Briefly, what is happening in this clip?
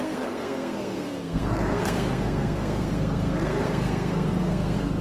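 John Deere garden tractor engine running, with repeated rising-and-falling pitch as the throttle changes.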